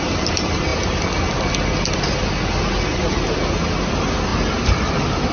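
Steady city street noise: a low rumble of passing traffic, with a few faint clicks.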